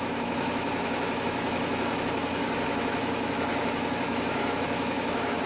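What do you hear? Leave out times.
Electric disc sander running steadily while a steel knife blade is ground against it, throwing sparks.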